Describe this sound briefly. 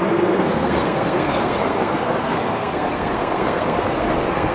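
Steady outdoor background noise with a constant high-pitched whine and scattered short chirps; no aircraft passes close by.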